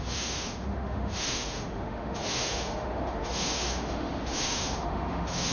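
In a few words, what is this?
broom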